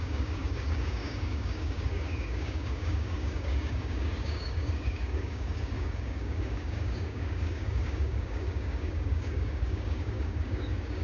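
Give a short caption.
Open box wagons of an Indian Railways goods train rolling past, a steady low rumble of steel wheels on the rails.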